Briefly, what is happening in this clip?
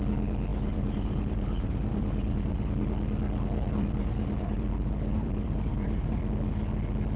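Race truck's engine running steadily, recorded through an overloaded microphone that makes it sound muffled and boomy, "like somebody playing the tuba underwater".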